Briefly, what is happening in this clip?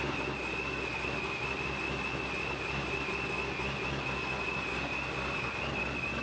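Supercharged 441 cubic-inch LSX V8 idling steadily, with the belt-driven ProCharger F-1R supercharger whining at one high, steady pitch over the engine's low hum.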